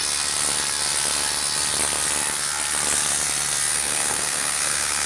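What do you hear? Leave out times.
Milwaukee M12 Fuel 12-volt brushless impact driver hammering without a break as it drives a 6-inch, half-inch lag screw into a log under heavy load.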